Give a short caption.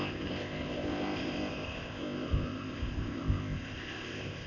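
Honda CRF230F dirt bike's single-cylinder four-stroke engine running under the rider, its pitch rising and falling over and over as it revs up and shifts through the gears. Several sharp knocks and clatter come through.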